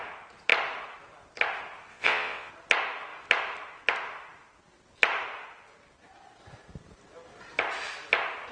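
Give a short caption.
Chef's knife dicing a green bell pepper on a plastic cutting board.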